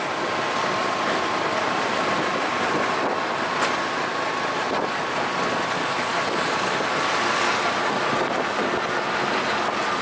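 Steady road traffic noise with a faint engine whine slowly rising in pitch.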